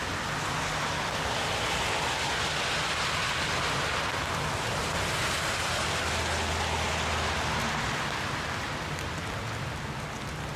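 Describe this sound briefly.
Steady rain falling on leaf litter and trees, with scattered sharp drips.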